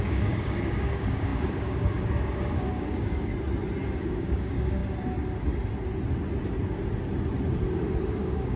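Sydney Trains Waratah electric train running through the station without stopping: a steady low rumble of wheels on the rails as it draws away.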